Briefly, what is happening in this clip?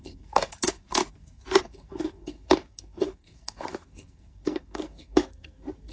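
Close-miked bites and chewing of a slab of dry edible clay spread with wet clay paste.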